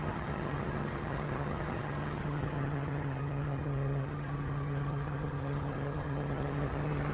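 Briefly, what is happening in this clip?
Yamaha MT-03's parallel-twin engine running as the motorcycle cruises.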